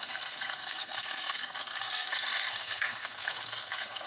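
Steady sizzling hiss with fine crackles from vegetables cooking in a stainless steel pot over a gas flame, with one sharper tick about three seconds in.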